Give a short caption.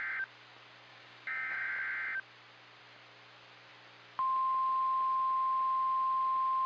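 NOAA Weather Radio alert over receiver hiss.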